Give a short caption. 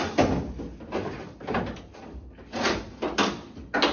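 Truck door window glass being twisted and worked up out of a steel door: a run of clunks, knocks and scrapes of glass.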